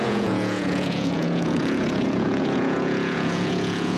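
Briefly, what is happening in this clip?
The 1977 Aston Martin RHAM/1 race car's 5.3-litre V8 at racing speed through a very loud open exhaust, passing on track with its note rising and falling.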